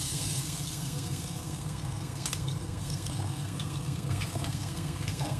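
Eggplant pieces sizzling in hot oil in a kadai as more pieces are dropped in, with a few light knocks of the pieces and the metal spatula against the pan.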